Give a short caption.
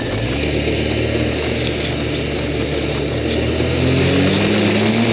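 Snowmobile engine heard from the rider's seat.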